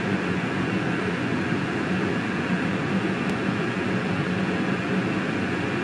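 Steady, even rushing noise, like a running machine or fan, holding the same level throughout.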